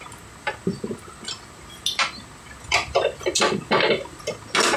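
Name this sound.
tool clicks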